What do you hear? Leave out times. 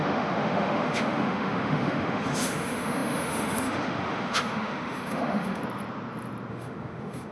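A steady rushing background noise.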